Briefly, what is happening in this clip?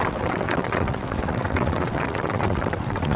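Glacial meltwater trickling down a small channel on the ice: a dense, irregular patter of tiny drips and splashes over a steady low rush.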